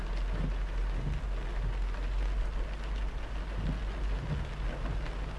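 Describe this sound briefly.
A car driving on a wet expressway in the rain: a steady hiss of rain and tyre spray over a deep, constant road rumble, with scattered low thumps.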